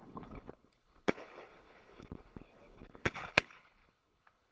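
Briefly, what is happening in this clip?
Fireworks going off.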